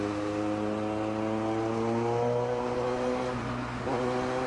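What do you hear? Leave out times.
Kawasaki Z900's inline-four engine under acceleration, heard from the rider's seat with wind rush.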